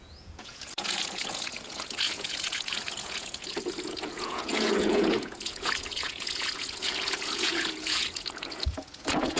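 Water poured from a vessel splashing and trickling over a whole rohu fish on a metal plate as it is rinsed and rubbed by hand, starting about half a second in. Near the end, quick rasping strokes begin as the fish's scales are scraped.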